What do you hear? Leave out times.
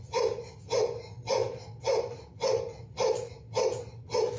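A man doing rhythmic diaphragmatic breathing while bouncing on a mini-trampoline.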